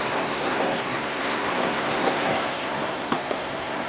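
A steady rain shower hissing down, with a few single drops ticking close by. It eases off slightly in the second half.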